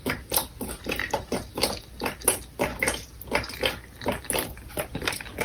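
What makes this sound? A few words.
dripping water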